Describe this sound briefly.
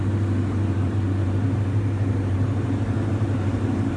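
Diamond DA42 Twin Star's twin engines and propellers heard inside the cabin: a steady, loud low drone on approach to landing.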